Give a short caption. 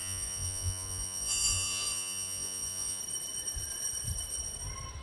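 Altar bells rung at the elevation of the host during the consecration.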